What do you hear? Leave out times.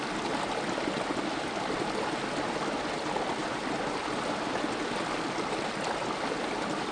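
Creek water trickling and splashing over rocks in a small cascade.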